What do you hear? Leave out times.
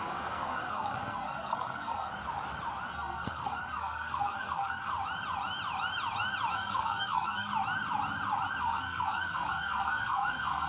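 Fire engine siren in a fast yelp.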